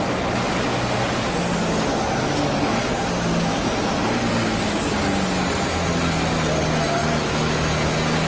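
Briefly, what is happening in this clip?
A racing truck's engine heard from inside its cab, running hard and steadily, its pitch stepping up and down. A faint high whine rises and falls above it.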